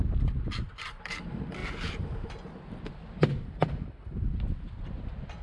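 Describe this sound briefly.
Mason's trowel scraping mortar on a course of pitch-faced stone.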